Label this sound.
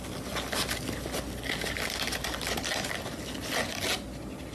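pencil case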